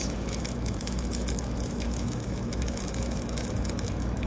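A beef patty sizzles in a mini waffle maker: a faint, steady crackle of tiny pops over a low, steady hum.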